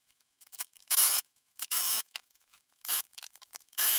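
A few short, separate scraping and knocking sounds, each well under half a second long, as plywood parts are handled and fitted into place.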